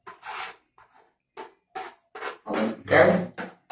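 Spatula scraping and rubbing against a plate in a run of short strokes that grow louder toward the end, the loudest about three seconds in.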